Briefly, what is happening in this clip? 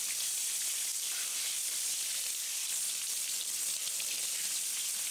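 Kitchen faucet running in a steady stream into a stainless steel sink, the water splashing over hands being washed under it.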